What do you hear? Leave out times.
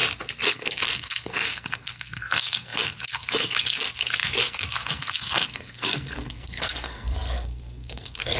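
Close-miked chewing of crisp corn-flake cereal in milk: a steady run of loud crunches and crackles, with a few brief pauses between mouthfuls.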